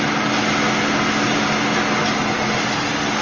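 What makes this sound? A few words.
truck engine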